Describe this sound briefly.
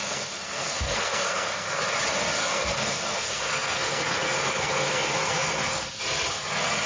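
Water misted from a sprayer wand into the hot Rofco B40 deck oven to steam the sourdough loaves.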